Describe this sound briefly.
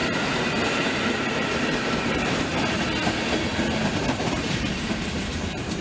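Passenger train coaches rolling past at close range.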